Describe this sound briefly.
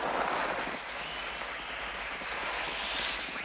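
A loud, rushing mass of bird sound: a great flock's wings and cries blended into one dense noise that starts abruptly and slowly thins.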